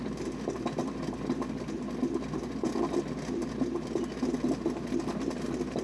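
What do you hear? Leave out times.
Water at a good rolling boil in a Topwit glass electric kettle: a low, steady bubbling rumble crowded with quick irregular pops.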